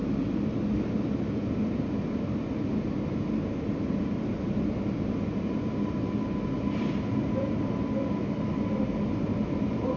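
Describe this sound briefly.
Steady rumble and hum inside a CSR-built metro car as it runs on the rails.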